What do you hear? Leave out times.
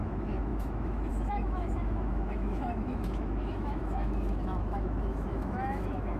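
Steady low rumble of an Airbus A330 airliner's cabin air system, with passengers talking in the background.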